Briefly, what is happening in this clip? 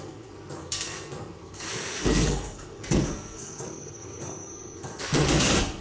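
Cordless drill-driver run in short bursts, driving screws out of and back into a wooden ceiling beam.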